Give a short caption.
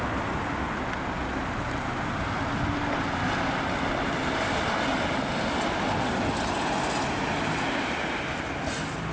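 Ambulance service response vehicle sirens on wail.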